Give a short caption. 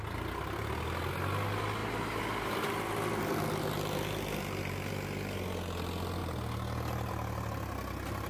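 Sonalika Sikandar DI 50 RX 52 hp tractor's diesel engine working hard at raised revs, hauling a soil-laden trailer through deep mud.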